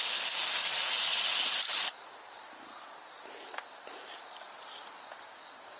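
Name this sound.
sizzling food, gas torch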